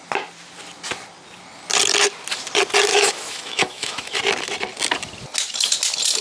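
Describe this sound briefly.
Knocks, taps and clicks of PVC conduit, fittings and hand tools being handled and fitted.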